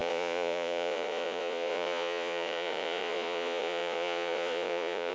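Remote-control model Sherman tank driving across a wooden floor: a steady whirring, engine-like running sound from the tank's drive motors and tracks.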